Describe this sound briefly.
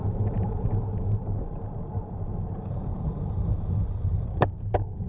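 Steady low rumble of wind and road vibration on a forward-facing bicycle camera's microphone during a ride.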